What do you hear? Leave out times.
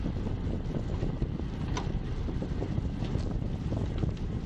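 Wind buffeting the microphone of a bike-mounted Cycliq camera on a bicycle moving at about 25 to 30 km/h, making a steady low rumble, with a few faint short ticks.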